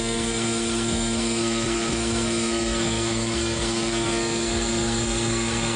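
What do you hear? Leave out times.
Tattoo machine buzzing steadily with an even hum while lining on practice skin.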